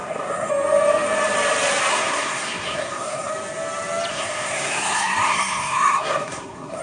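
DJI FPV drone's motors and propellers whining loudly in flight. The pitch holds, then climbs about four and a half seconds in and drops sharply about a second and a half later.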